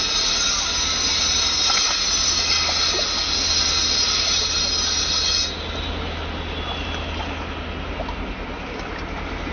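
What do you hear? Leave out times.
Fast river water rushing steadily over stones.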